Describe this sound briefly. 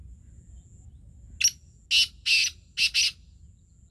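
Black francolin calling: four bursts of four or five quick, loud notes each.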